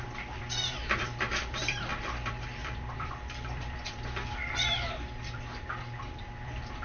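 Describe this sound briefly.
Domestic cats meowing several times.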